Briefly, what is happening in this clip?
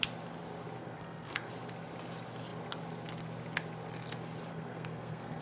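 Cardstock being handled and pressed onto a card: a few light, scattered clicks and taps of paper on paper and on the table, over a faint steady hum.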